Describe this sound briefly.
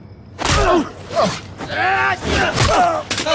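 Men yelling and screaming in several strained cries that fall in pitch.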